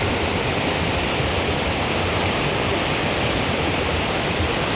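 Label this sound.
stream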